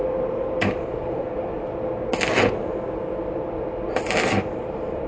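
Stick-welding arc crackling in five short bursts as tack welds are struck on the hinges of a steel drum's door, over a steady low hum.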